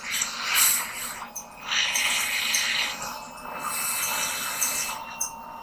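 A person's faint breathing near the microphone: a few soft, slow, noisy breaths, the fullest one about one and a half seconds in.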